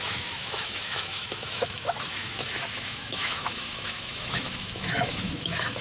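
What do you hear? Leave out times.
Metal spatula scraping and knocking against a steel karai as a spice paste (masala) is stir-fried down in oil, over a steady sizzle. The strokes come irregularly.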